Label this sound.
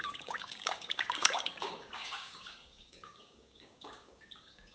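water splashing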